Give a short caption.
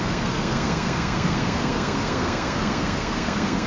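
Steady rush of whitewater: a fast mountain river pouring over rocks and boulders.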